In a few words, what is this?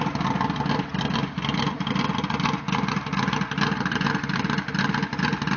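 motorcycle engine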